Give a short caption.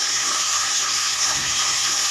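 Prawns, onions and tomatoes sizzling in oil in an aluminium kadai, a steady even high hiss.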